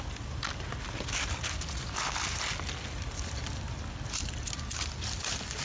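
Dry leaf litter rustling and crackling as macaques move about on the forest floor, with scattered light clicks and one sharper click about five and a half seconds in.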